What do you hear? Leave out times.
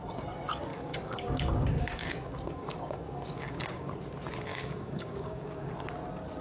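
Motoa fruits being split and peeled by hand, with many short crisp cracks and snaps of rind, mixed with close-up chewing of the fruit.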